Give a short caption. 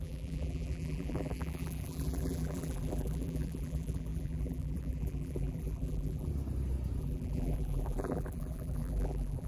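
A competition car's engine running on a sprint course, heard under heavy wind rumble on the microphone.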